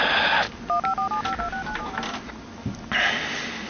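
Phone keypad touch-tone (DTMF) beeps: a quick run of about ten two-tone beeps, roughly seven a second, as a number is dialed. A second of hiss comes just before them, and a fainter hiss near the end.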